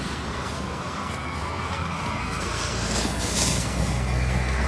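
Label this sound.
engine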